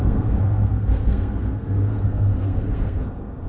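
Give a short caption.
Tatra KT4Dt tram running, with a steady low rumble, a faint whine and a few sharp clicks from the wheels on the track.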